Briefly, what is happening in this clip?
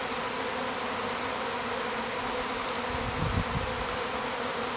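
A swarm of honeybees in flight: thousands of bees giving a steady, dense buzzing drone.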